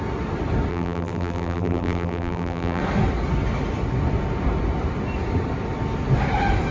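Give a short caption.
R62A subway car running at speed, heard from inside: a steady rumble of wheels on rail.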